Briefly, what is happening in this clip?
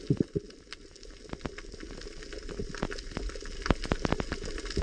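Underwater sound on a coral reef, picked up by a submerged camera: a dense crackle of small clicks over a low rumble.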